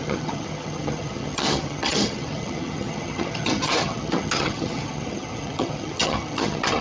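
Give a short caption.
Sharp plastic clicks and knocks at an irregular pace from an HP LaserJet printer's casing as its covers are handled and unclipped.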